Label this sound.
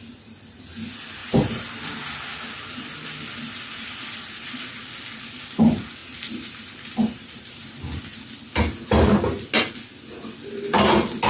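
frying pan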